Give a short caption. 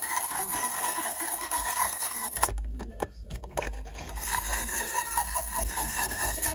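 A stiff paintbrush scrubbing dry pastel chalk powder into the ribbed plastic roof of an HO scale model boxcar: a steady scratchy rubbing, broken by a few short pauses.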